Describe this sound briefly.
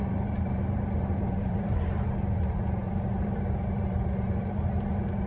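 Scania N94UD double-decker bus heard from inside while under way.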